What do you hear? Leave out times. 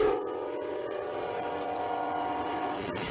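Amtrak passenger train passing close at speed. The Genesis diesel locomotive's multi-chime air horn sounds two long blasts, a short and a long, the grade-crossing signal.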